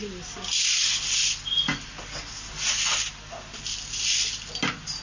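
Granulated sugar scooped from a plastic jar with a small glass and poured into a pot of milk: about four short hissing pours, with a few sharp knocks of the glass in between and near the end.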